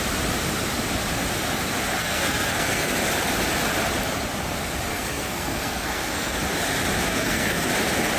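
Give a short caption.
Sea surf breaking on a sandy beach.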